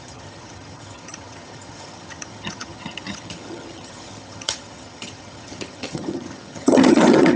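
Small plastic dolls being handled, with faint scattered clicks, then a louder clatter of plastic on plastic about six and a half seconds in as a doll is set on top of a plastic jewelry box.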